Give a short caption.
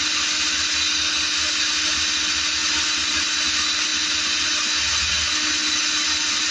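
Electric drill running steadily under load, a small twist bit cutting into a broken bolt in a cylinder head, making little headway even with cutting oil.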